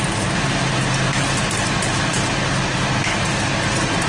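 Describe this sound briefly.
A pot of jollof rice stock boiling steadily on the stove, with washed rice just poured in, bubbling over a low steady hum.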